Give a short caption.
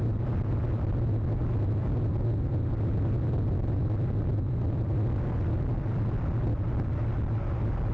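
Strong wind buffeting an outdoor camera microphone: a steady, loud low rumble.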